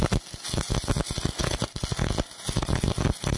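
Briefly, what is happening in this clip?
Stick welding arc burning on steel.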